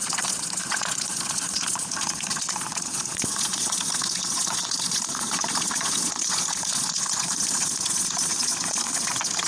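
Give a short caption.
Eggs frying in oil in a pan on a gas camping stove: a steady sizzle with constant crackling and popping spits.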